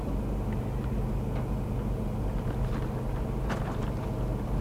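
Car being driven, heard from inside the cabin: a steady low engine and road drone, with a couple of faint clicks a little past the middle.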